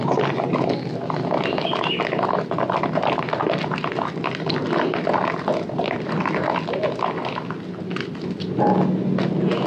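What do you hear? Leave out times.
Soaked white Purbasari bar soap squelching and crackling as hands knead and squeeze it into thick lather in a basin of soapy water, with many small wet pops and squishes.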